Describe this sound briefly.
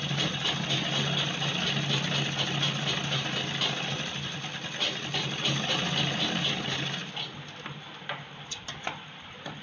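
Electric sewing machine stitching at speed.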